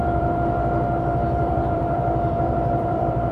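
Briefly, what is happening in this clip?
MAN NG 312 articulated city bus running at a steady speed: an even engine and drivetrain drone.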